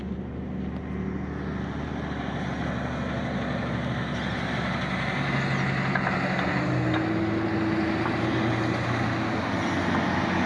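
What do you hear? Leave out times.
Tractor engines running steadily with a Usarya stone picker working behind them.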